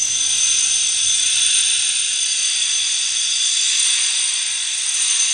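A steady high-pitched hiss that stays even throughout.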